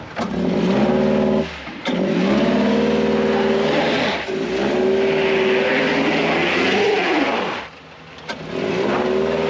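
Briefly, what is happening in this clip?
A vehicle's engine revving in repeated bursts under load while crawling over rocks, its pitch rising and falling with short let-offs between the pushes.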